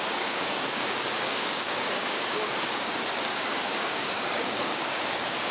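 Waterfall rushing: a loud, steady, even roar of falling water.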